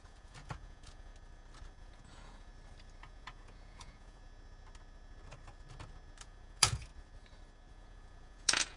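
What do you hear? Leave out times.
Scattered sharp clicks and knocks as the opened VEF 202 transistor radio's chassis and plastic case are handled and shifted on a workbench: a few light taps early on.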